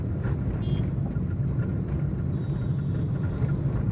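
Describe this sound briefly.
Steady engine and road noise of a vehicle driving along a busy road, with other traffic passing.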